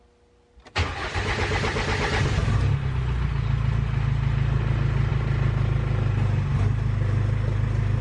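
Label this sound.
diesel engine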